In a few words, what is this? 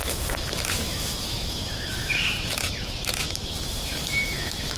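plastic tape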